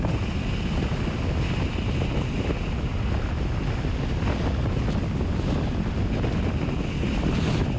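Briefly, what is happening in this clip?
Steady low rumble of wind and road noise from a moving vehicle, with no breaks or distinct events.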